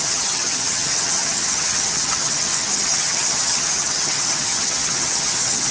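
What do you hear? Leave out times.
A steady, even hiss with no distinct events, strongest high up, holding at one level throughout.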